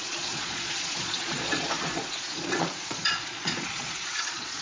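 Coated chicken pieces deep-frying in a pan of hot oil with a steady sizzle, while a slotted spatula stirs them, scraping and knocking against the pan; the sharpest knock comes a little after three seconds in.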